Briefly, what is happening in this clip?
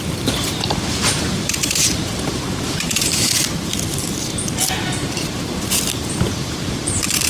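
Small knife peeling and paring an onion by hand.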